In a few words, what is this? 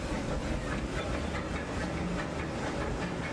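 steam locomotive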